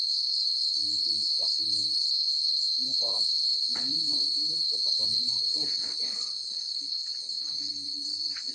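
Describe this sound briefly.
Night chorus of crickets: a steady, shrill trill with a faster pulsing trill above it, unbroken throughout. Faint low voices and a few short clicks sit underneath.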